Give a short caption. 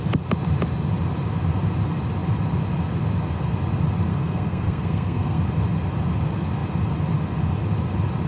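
Steady low rumble of an Airbus A320 at idle, heard from inside its cabin, with a few brief clicks.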